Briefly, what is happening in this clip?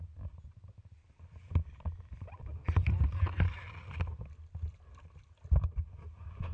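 Kayak being paddled.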